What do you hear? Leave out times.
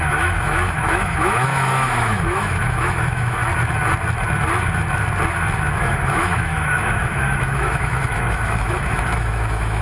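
Arctic Cat Crossfire 800 snowmobile's two-stroke engine running hard while tree riding, the throttle repeatedly blipped so the engine note rises and falls over and over.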